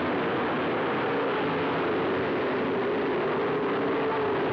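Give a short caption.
A pack of late model stock car engines running hard as the field races around the oval. It is a steady, blended engine noise with one wavering engine note standing out.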